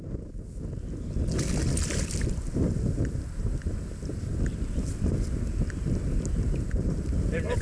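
Wind buffeting an outdoor microphone, a steady low rumble, with a brief hiss about one and a half seconds in.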